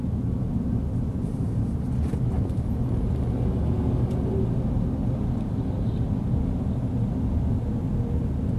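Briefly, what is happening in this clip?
Steady low outdoor rumble of gusting wind mixed with road-traffic noise.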